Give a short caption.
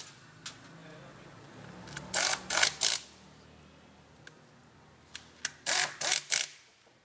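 Impact wrench running bolts into the belt cover of a Honda Air Blade scooter, in short rattling bursts.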